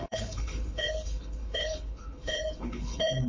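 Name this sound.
patient monitor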